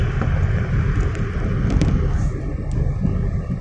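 Steady low rumble of road and wind noise from a moving vehicle, heard from on board, with a few faint clicks.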